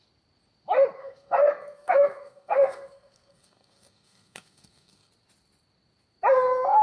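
Hunting dog barking four times in quick succession, then giving one longer bay with a wavering pitch near the end, as it works the trail of game at night.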